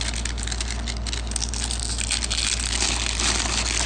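Plastic shrink-wrap crinkling and tearing as it is peeled off a DVD case by hand, in irregular crackling bursts.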